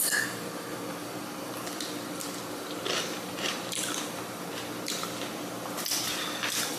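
A bite crunching into a candy-coated pickle right at the start, then faint, scattered crunches as it is chewed.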